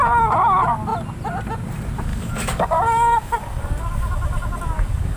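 Gamefowl chickens clucking and calling: several short pitched calls, then a quick run of clucks about four seconds in.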